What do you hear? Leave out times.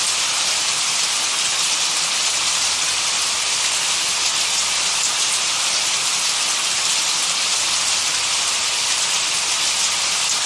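Steady rain falling, an even hiss with a few sharper drop taps scattered through it.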